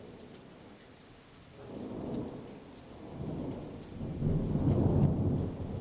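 Thunder rumbling: it builds about one and a half seconds in, swells twice, loudest near the end, then dies away.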